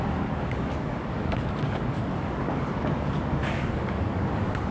Small basketball court, Traffic Sound
Sony Hi-MD MZ-RH1 +Sony ECM-MS907
New Taipei City, Taiwan